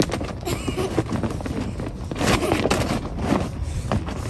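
A puppy mouthing and pushing an inflatable plastic ball, making irregular crinkles, taps and scrapes of thin plastic, thickest about two and a half to three seconds in.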